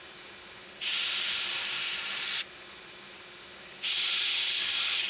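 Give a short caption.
Steel planer blade being ground on a small belt grinder.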